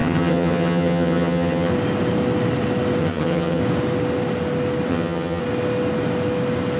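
Steady rushing noise of the V150 TGV test train running flat out at about 553 km/h, with a steady high whine that comes in about half a second in and holds.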